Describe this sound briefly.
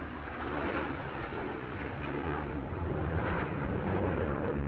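Blue Angels F/A-18 Super Hornet jets flying overhead: loud, continuous jet engine noise.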